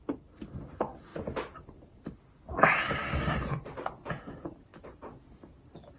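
A person chewing and smacking their lips while eating a fried chicken sandwich: a run of short wet clicks, with a longer, louder sound about three seconds in.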